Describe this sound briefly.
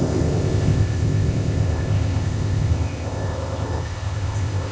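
Twin General Electric J79 turbojets of an F-4E Phantom running at taxi power as the jet rolls past: a steady high whine over a low rumble.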